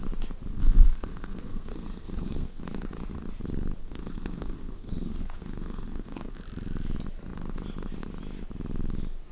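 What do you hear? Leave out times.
Domestic cat purring steadily, close to the microphone.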